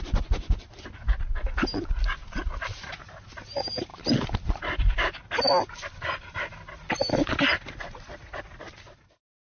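A dog panting with short whimpers, in uneven bursts that stop suddenly near the end.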